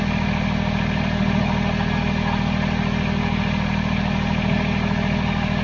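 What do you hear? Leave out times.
Kubota BX23S compact tractor's three-cylinder diesel engine running steadily.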